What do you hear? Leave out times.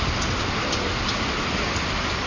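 Steady rain falling on a wet asphalt road and grass, a constant hiss with scattered individual drops ticking close by.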